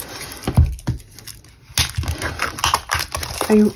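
Fingernails picking and tapping at the clear plastic shrink-wrap on a CD album, giving a handful of sharp clicks with light plastic rustling between them.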